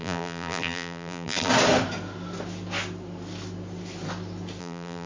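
Kitchenware put down on a countertop with one loud clatter about one and a half seconds in, with a few light knocks before and after, over a steady low hum.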